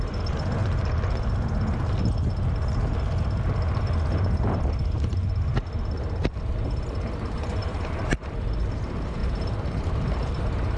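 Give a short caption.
Wind rumbling and buffeting over the microphone of a camera on a moving e-bike.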